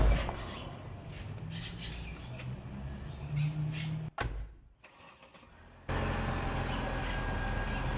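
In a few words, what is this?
car door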